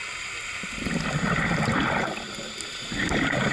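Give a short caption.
Scuba diver breathing through a regulator underwater.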